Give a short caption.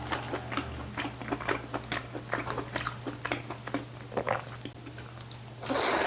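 Close-miked chewing and wet mouth sounds of a person eating Chapagetti, black-bean-sauce instant noodles, many small smacks and clicks.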